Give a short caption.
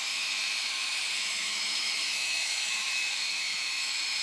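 Electric angle polisher with a foam pad running steadily with a high whine as it buffs black car paint, the pre-polishing step after 6000-grit sanding.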